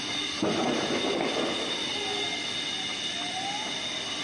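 A sudden loud bang about half a second in, trailing off in about a second of crackle, over a steady high-pitched whine and a fainter tone that slowly dips and rises.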